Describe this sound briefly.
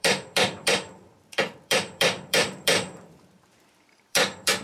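Sharp metal-on-metal blows on a stuck brass valve fitting on a copper water pipe, struck to break it loose.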